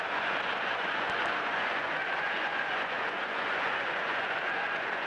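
A large audience applauding and laughing in reaction to a sarcastic remark, a steady wash of clapping heard through an old, hissy archive recording.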